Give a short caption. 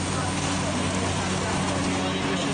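Steady low hum of sausage-production machinery running on the factory floor.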